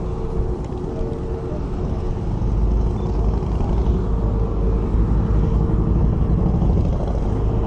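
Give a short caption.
Wind buffeting the microphone as a heavy low rumble, with indistinct voices of people nearby and a steady mid-pitched hum underneath.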